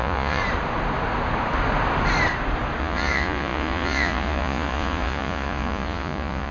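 A crow cawing four times in the first half of the clip, over a steady low background rumble.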